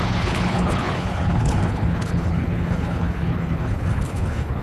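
Low steady engine hum, fading over the second half, with a few faint light clicks.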